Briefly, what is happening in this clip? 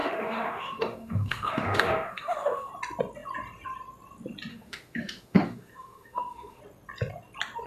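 Close-miked mukbang eating sounds: two people chewing chicken, broccoli and rice with wet, smacking mouth noises and many short clicks.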